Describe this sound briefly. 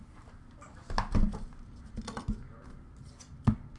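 2023-24 Upper Deck Artifacts hockey card pack wrappers being torn open and crinkled, with cards handled in between: irregular rustles and crackles.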